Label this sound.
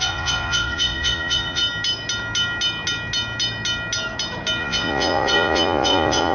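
crossing bell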